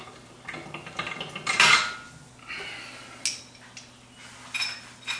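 Small metal clicks and clinks as the hitch lock of a 1UP USA bike rack is worked free of its mount and handled with its key, the loudest clink about one and a half seconds in.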